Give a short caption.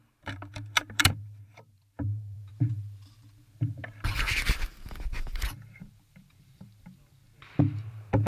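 Close handling noise from a gun-mounted camera.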